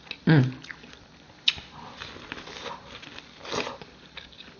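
Close-miked eating of corn on the cob: kernels crunching and popping as they are bitten off the cob, with wet chewing clicks. There is a short falling "mmm" hum under half a second in and a louder bite about three and a half seconds in.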